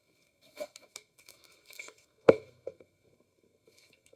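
A plastic tumbler and its straw being handled: scattered light plastic clicks, rubs and rustles, with one sharper knock about two seconds in.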